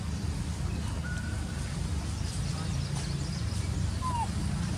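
Outdoor ambience: a steady low rumble, with a couple of faint short bird calls, one a brief falling note about four seconds in.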